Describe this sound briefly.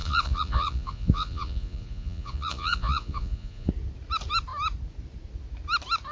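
A bat caught by a snake squealing in distress.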